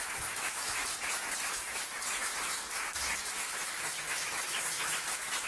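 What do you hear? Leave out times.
Audience applauding: dense, steady clapping at an even level throughout.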